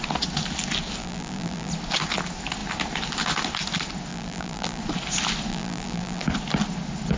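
Bird of prey feeding on a carcass: faint scattered clicks and tearing as it pecks and pulls at the meat, with four sharper knocks near the end.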